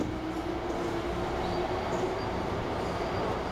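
MTR M-Train electric multiple unit heard from inside the passenger car while running: a steady rumble of wheels on rails with a low hum.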